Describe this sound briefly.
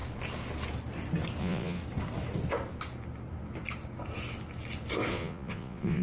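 Eating sounds: biting and chewing meat off a large rib held in a plastic-gloved hand, with scattered small clicks from the dishes.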